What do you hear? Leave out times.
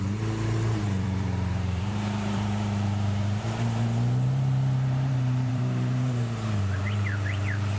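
Lamborghini Aventador's V12 with an IPE Innotech exhaust idling and being revved.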